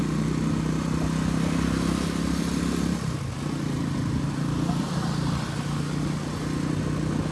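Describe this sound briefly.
Motorcycle engine running steadily under way, over a steady rushing noise.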